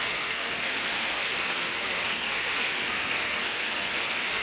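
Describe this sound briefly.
Steady rain falling on a wet concrete yard and its puddles, an even hiss that holds at the same strength throughout.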